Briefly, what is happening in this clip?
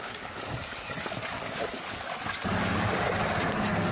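Bulldogs splashing and wading through a shallow creek.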